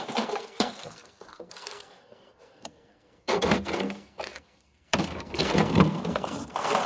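Ice cubes clinking and rattling against plastic ice-maker bins as the bins are handled and lifted out of a chest freezer, in three bursts of clatter.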